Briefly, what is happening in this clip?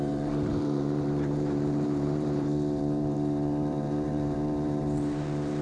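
Pit bike's single-cylinder engine running under way.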